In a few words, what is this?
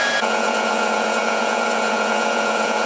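wood lathe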